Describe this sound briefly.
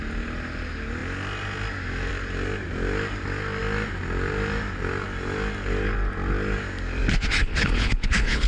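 Can-Am Renegade 1000 ATV's V-twin engine running under way through snow, its pitch rising and falling with the throttle.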